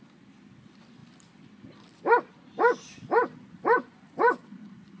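Belgian Tervuren barking: five sharp barks in a row, about two a second, starting about two seconds in.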